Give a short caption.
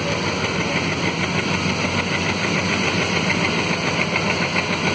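ALCo WDG-3A diesel locomotive's turbocharged 16-cylinder engine working hard at top notch as it accelerates the passenger train, mixed with the running noise of the coaches. The sound grows steadily louder.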